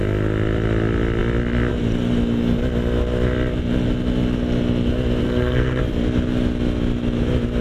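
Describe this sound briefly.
Motorcycle engine and exhaust heard from the rider's seat under way.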